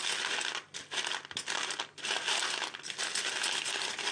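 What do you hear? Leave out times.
Plastic twist wrappers of chewy caramel candies crinkling and rustling as they are handled and unwrapped. It comes in several bursts with short quiet pauses.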